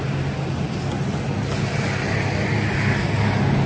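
A steady low mechanical hum under a soft, even hiss of background noise.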